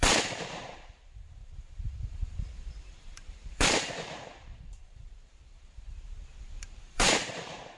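Three single pistol shots from a PSA Rock 5.7x28mm pistol with a non-threaded barrel, firing S4 rounds at an even pace about three and a half seconds apart, each followed by a short echo.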